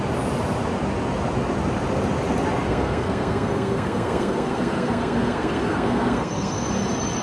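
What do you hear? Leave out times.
E5 series Shinkansen pulling slowly into a station platform.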